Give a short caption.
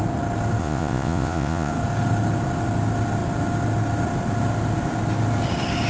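Battery-electric RC car making a timed speed pass.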